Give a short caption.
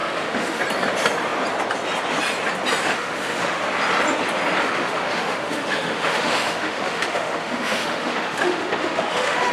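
Freight train of covered grain hopper cars rolling slowly past, steel wheels clicking over the rail joints.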